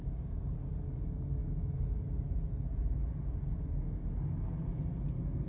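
Steady road and engine rumble heard inside the cabin of a moving car.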